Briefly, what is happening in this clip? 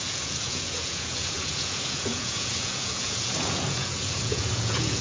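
Spice masala sizzling in hot ghee in a non-stick pot as it is stirred with a wooden spatula: a steady frying hiss with a few light scrapes, the stage where the spices are fried until no longer raw.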